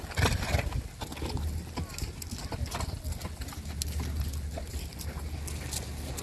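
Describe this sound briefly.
Horses' hoofbeats on the dirt footing of a show arena as horses move at a slow gait along the rail.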